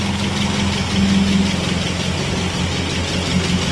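Citroën DS ID19 four-cylinder engine, swapped into a Citroën Traction 11BL, idling steadily and running smoothly.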